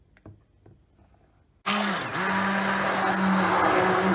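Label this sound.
hand blender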